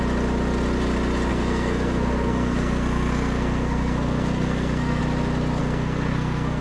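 Engine of an ORECK Weedman SJ800 riding paddy-field weeder running steadily, getting slightly quieter near the end.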